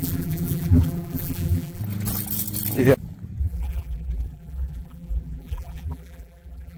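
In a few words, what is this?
motor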